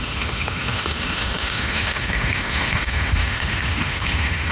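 Thin strips of cecina (salted beef) sizzling in their juices in a frying pan on a propane camp stove: a steady hiss dotted with quick crackling pops.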